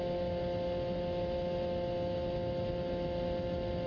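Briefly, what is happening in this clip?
Electric motor and pusher propeller of an HK Bixler model plane, heard from the camera on board, humming at a steady pitch over rushing air.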